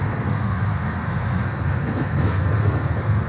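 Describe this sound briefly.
Train running along the track, heard from inside the carriage: a steady low rumble of wheels and rails with scattered light clicks and knocks.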